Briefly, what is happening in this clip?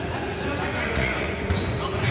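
Pickup basketball in a gym hall: a ball dribbled on the hardwood court and short shoe squeaks, with players' voices echoing around the hall.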